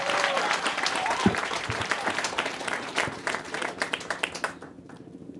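Audience applauding, the clapping thinning out and dying away about four and a half seconds in.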